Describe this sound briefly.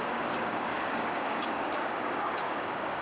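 Steady outdoor background noise with a few faint sharp clicks.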